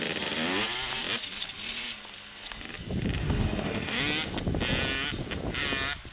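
125cc two-stroke motocross bike engine revving hard and shifting up through the gears, its pitch rising in repeated sweeps that break off at each shift.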